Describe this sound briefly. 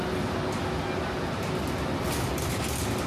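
Steady running noise inside a moving passenger transit vehicle: a low hum with a steady underlying tone.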